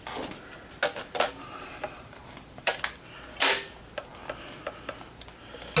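Scattered sharp plastic clicks and clacks from a 3D-printed folding stock on a Nerf blaster being folded and snapped into its locked position. The loudest clack comes a little past halfway.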